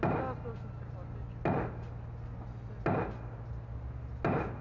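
Heavy hand-tool blows, a person swinging overhead and striking the structure they stand on: four hard strikes about a second and a half apart, each with a short echo.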